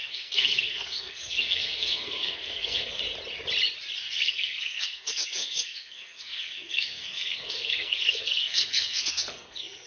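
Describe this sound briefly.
A flock of budgerigars chattering and warbling continuously, a dense mix of chirps and squawks with no pauses.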